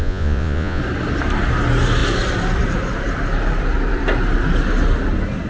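A car passing by on the street, its tyre and engine noise swelling to a peak about one and a half seconds in and then fading, over a steady low traffic rumble.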